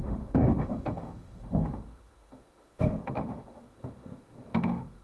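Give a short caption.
Muffled low rumble of water against an underwater camera's housing as a crab pot sinks.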